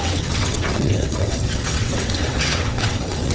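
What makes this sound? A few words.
cough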